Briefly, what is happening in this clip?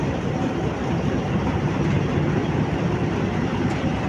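Pakistan Railways HBU-20 diesel locomotive running slowly past at close range, its engine humming steadily.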